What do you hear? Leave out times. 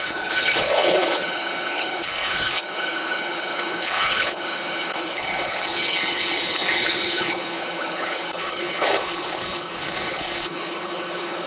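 Wood being worked.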